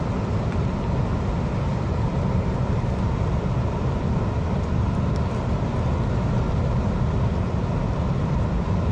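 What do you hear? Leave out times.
Fast-flowing river rushing steadily, an even, unbroken noise with a faint steady tone running through it.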